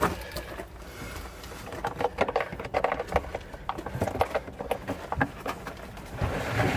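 Many light clicks and knocks of hands and a tool working a 6-volt lead-acid battery and its cables in a battery compartment, thickest from about one and a half seconds in.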